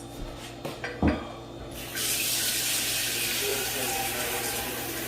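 A few short knocks, the sharpest about a second in, then a kitchen sink tap turned on about two seconds in, water running steadily into the sink.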